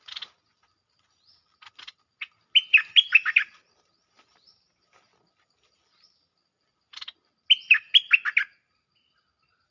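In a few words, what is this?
bulbul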